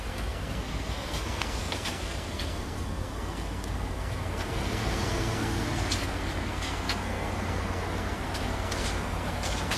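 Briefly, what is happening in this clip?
Lamborghini Murciélago LP650-4 Roadster's V12 idling with a steady low rumble, scattered with short sharp ticks.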